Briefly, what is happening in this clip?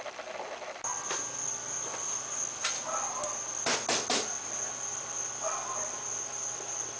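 A steady, high-pitched insect trill, like a cricket, starts abruptly a little way in and holds one pitch.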